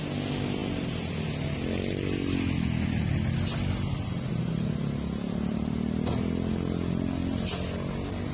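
Heavy truck's diesel engine running slowly under load, with motorcycle engines passing. One engine drops in pitch about one and a half seconds in and climbs again in the second half. A few short, sharp noises break in near the middle and toward the end.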